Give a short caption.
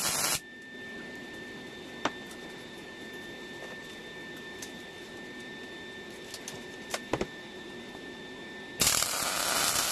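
Lincoln Electric 180 wire-feed (MIG) welder tack-welding steel rail.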